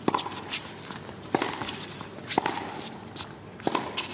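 A string of light, sharp taps: roughly one louder tap every second with softer ones in between.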